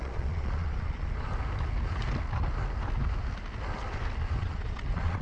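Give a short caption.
Wind buffeting an action camera's microphone as a mountain bike descends a rough dirt trail at speed, with the tyres running over dirt and stones and frequent clatters and knocks of the bike over bumps.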